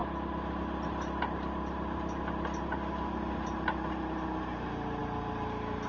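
Forklift engine idling steadily, its note shifting lower and fuller about four and a half seconds in. A few short metallic clinks sound over it.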